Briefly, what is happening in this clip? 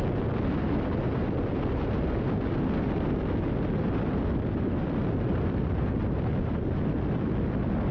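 Twin big-block V8 engines of a 29-foot Fountain step-hull powerboat running steadily at speed, a loud low rumble mixed with heavy wind buffeting on the microphone and rushing water from the wake.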